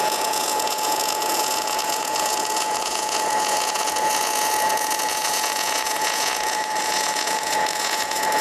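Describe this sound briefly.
Semiautomatic MIG welding arc running at high current and voltage, a steady even hiss without breaks, over a steady high whine.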